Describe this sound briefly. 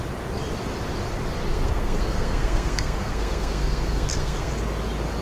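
Steady low rumble of outdoor background noise, with a few faint high chirps.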